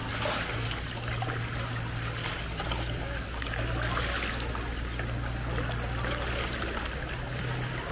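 Water lapping and trickling around a sea canoe as it is paddled along a rock face, over a steady low hum.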